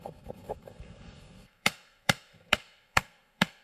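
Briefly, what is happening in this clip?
A wooden stake being driven into the ground for a tarp line.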